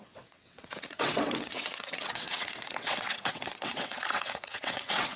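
Clear plastic wrapper of a Panini Mosaic football card pack being torn open and crinkled by hand. A dense run of crackling starts about a second in.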